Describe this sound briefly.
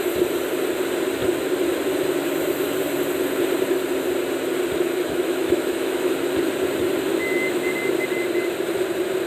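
Steady road noise of a car at highway speed, heard inside the cabin: an even hum of engine and tyres.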